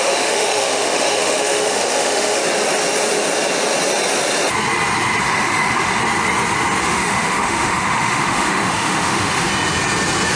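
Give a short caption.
F-22 Raptor's twin Pratt & Whitney F119 turbofans running on the ground: a steady jet rush with a high whine on top. The tone shifts abruptly several times, the whine moving up or down in pitch from one stretch to the next.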